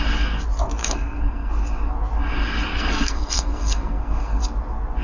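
Masking tape being peeled off the painted body of a diecast toy car, a crackling, papery peel in several short pulls with a few sharp clicks.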